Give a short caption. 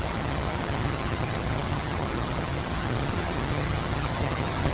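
Steady rushing outdoor background noise, strongest in the bass.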